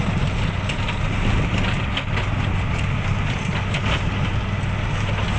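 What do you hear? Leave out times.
Steady low rumble of a vehicle on the move, with scattered light clicks and knocks.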